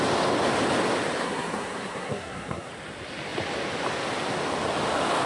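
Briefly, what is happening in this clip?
Sea waves breaking on a pebble beach and washing back, in three slow surges that swell and fade.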